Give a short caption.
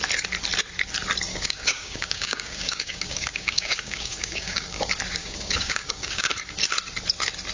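A corgi biting and chewing raw meat, with a continuous run of quick clicks and smacks of its teeth and jaws.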